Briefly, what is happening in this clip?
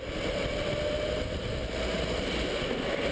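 Electric go-kart motor whining, its pitch climbing slowly as the kart speeds up and dropping back before climbing again, several times over, above a steady rushing noise.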